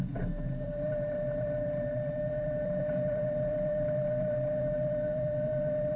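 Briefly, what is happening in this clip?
A boat engine runs with a steady low hum.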